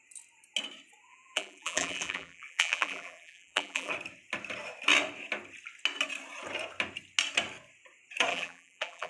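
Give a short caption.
Slotted metal ladle stirring watery chickpea curry in a steel pressure cooker: repeated clinks and scrapes of metal on the pot.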